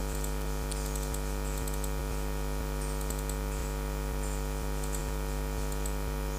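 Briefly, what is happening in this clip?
Steady electrical hum, with faint, irregular computer mouse clicks scattered through it.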